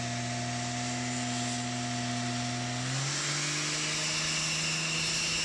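Diesel Dodge Ram pickup engine running hard at high revs on a chassis dyno, a steady loud drone that steps up in pitch about two and a half seconds in, with a higher whistle joining it.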